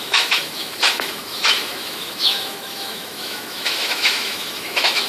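Plastic weaving strips rustling and scraping against each other as they are slid and interlaced by hand, in short irregular crackles.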